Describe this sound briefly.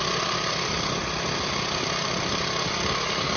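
Mini bike's small four-stroke engine running hard under way, with steady road and wind noise. The engine's pitch climbs as it accelerates.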